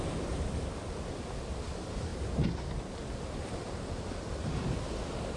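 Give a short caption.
Rough inlet surf: waves breaking and churning, with strong wind rumbling on the microphone.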